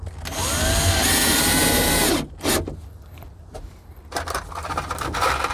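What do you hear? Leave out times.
Cordless drill driving a screw through a plywood board.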